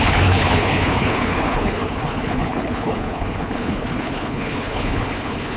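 New York City Subway E train running on the rails, heard from inside the car: a loud, steady rumble of wheels and running gear that eases slightly midway and builds again near the end, when a high whine comes in.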